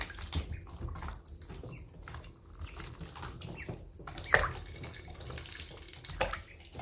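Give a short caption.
Ducklings dabbling in a shallow plastic tub of water, bills splashing, slurping and clicking against the plastic in irregular bursts.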